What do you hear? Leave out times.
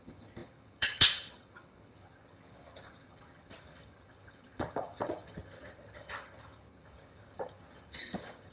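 An Australian shepherd's paws and nails tapping and scraping on an upturned stainless-steel bowl as the dog steps and pivots around it, in irregular taps and clicks.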